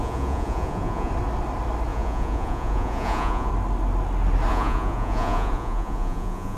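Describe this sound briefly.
Low, steady engine and road rumble inside a moving Mercedes-Benz car's cabin in city traffic.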